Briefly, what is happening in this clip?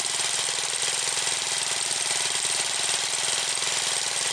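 Briggs & Stratton 8 hp single-cylinder engine running steadily, belt-driving an alternator that is powering two lights.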